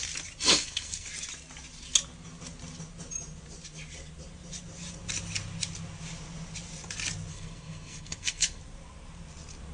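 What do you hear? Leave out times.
A paper instruction booklet being unfolded and its pages turned by hand, with crisp rustles and crackles of paper, over a steady low rumble in the background.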